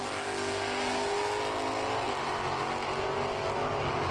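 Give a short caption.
Two drag-racing sedans running flat out side by side down the strip, their engines at full throttle with a loud, steady roar whose pitch shifts through the run.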